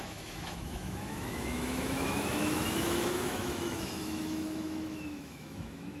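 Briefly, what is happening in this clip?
Mack LR automated side-loader garbage truck running on natural gas.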